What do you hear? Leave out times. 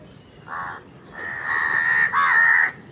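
A flock of house crows cawing while squabbling over food: short caws in overlapping clusters, with a couple of brief lulls between them.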